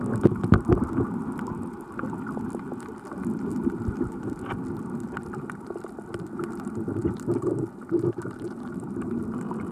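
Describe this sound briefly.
Muffled underwater sound: a steady low wash of moving water with many scattered sharp clicks and crackles.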